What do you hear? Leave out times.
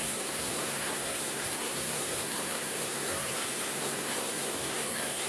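Seed processing plant machinery running: a steady, even rushing noise with a strong high hiss.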